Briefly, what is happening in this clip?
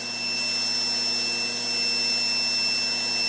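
Table saw running steadily: a motor hum with a high blade whine, swelling slightly a few times as the sled is pushed through repeated nibbling passes to clear the waste from a rabbet.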